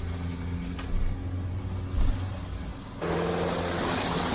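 Old Mazda car's engine pulling steadily up a steep hill, heard inside the cabin, running freely with its clogged catalytic converter removed. About three seconds in the sound switches suddenly to the car driving close by on a gravel track, engine and tyres on loose stones louder and fuller.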